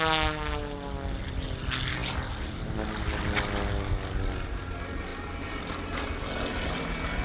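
Aerobatic propeller aircraft engine droning in a low fast pass, its pitch falling as it goes by. It settles into a steady drone as the plane climbs away.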